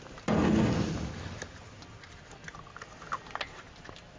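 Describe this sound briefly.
Irregular clicks, knocks and clatter of objects being handled.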